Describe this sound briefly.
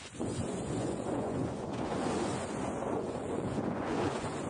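Heavy wind rushing over the microphone of a low-mounted action camera during a downhill ski run, mixed with the hiss of skis sliding on snow.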